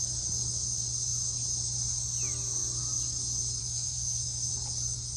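Steady high-pitched chorus of crickets, over a low steady hum.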